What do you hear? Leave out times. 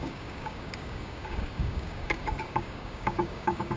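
A small songbird pecking at seed on a wooden board feeder.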